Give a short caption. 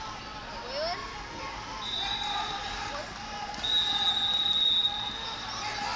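Crowd chatter from many voices in a large echoing gym.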